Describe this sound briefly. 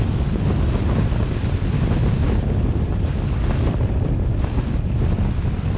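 Wind buffeting the microphone of a GoPro mounted on a moving car: a steady, loud rumbling noise with road noise beneath it.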